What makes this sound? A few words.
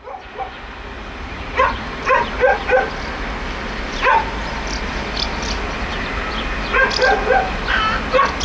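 animal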